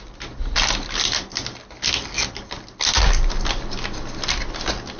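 Foil trading-card pack being torn open and crinkled by hand: a run of uneven crackling, rustling bursts, loudest from about three seconds in.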